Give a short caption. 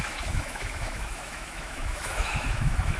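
Small sea waves lapping and washing over rocks at the shoreline.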